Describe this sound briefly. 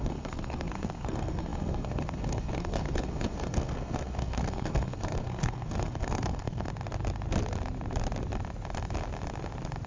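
Honda Revo single-cylinder four-stroke motorcycle riding at road speed: steady engine and road noise under heavy wind rushing over the microphone.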